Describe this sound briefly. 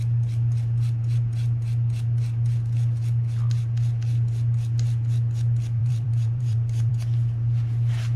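Paper towel rustling and rubbing as grease is wiped off a Penn Spinfisher 750SSM reel's main gear.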